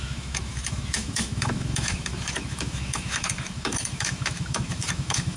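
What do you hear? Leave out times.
An engine idling low and steady.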